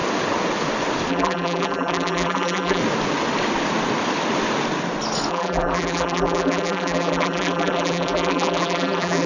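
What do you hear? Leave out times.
Steady rush of flowing river water.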